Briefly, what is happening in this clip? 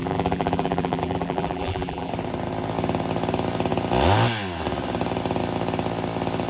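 Ported Homelite Super XL-130 two-stroke chainsaw engine running steadily.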